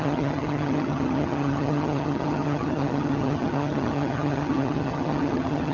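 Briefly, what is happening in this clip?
Steady cockpit noise of an Embraer ERJ-145LR regional jet in flight: a constant rush of air with a low, even hum underneath.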